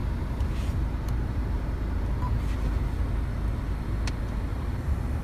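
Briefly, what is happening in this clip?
Steady low rumble of a stationary car, heard from inside its cabin, with a few faint clicks.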